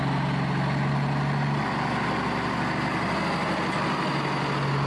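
Truck engine idling, a loud steady low hum. From about two seconds in it turns into a rapid chugging, then settles back into the steady hum near the end.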